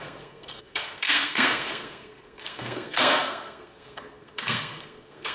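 Dyson V7 cordless vacuum's bin-emptying mechanism being worked: about half a dozen sharp plastic clacks and rattles, each fading quickly, as the cyclone is pulled up and the clear bin's base drops open to let the dirt fall into a pedal bin. Near the end comes a deeper thump as the metal bin lid drops shut.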